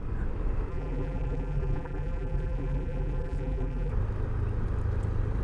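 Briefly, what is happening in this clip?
Steady low rumble of wind buffeting and road and engine noise while riding a Yamaha NMAX 155 scooter.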